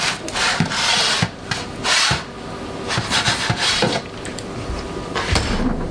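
A baking tray of muffins is dragged out of a Rofco deck oven: scraping and rubbing, with scattered knocks and a sharper knock near the end.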